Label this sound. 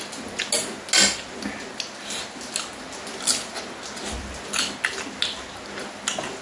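eating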